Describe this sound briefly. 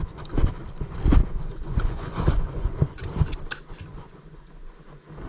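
Handling noise: irregular knocks, scuffs and rustles as a tackle bag is rummaged and gear is moved about on a sandstone rock ledge, over a low wind rumble on the microphone.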